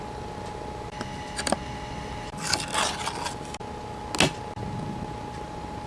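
Metal tweezers working a nail sticker off a clear plastic sticker sheet: a few small ticks, then a second of plastic crinkling, then one sharp click, the loudest sound, a little later.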